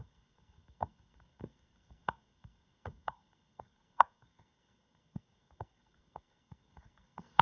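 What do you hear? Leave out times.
Silicone bubbles of a green hexagon pop-it fidget toy being pushed through one by one from its quiet side, each giving a short soft pop.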